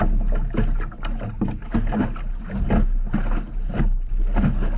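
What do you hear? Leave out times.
Fibreglass Optimist dinghy hull pounding through choppy water: waves slap and splash against the hull in quick, irregular knocks over a steady low rumble of wind.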